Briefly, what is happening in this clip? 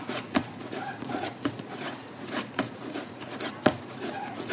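Sticky, well-hydrated pizza dough being kneaded by hand on a countertop: faint, irregular sticky clicks and soft slaps as the dough is pressed, folded and peeled off the counter and fingers.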